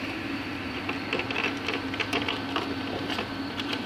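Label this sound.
handling noise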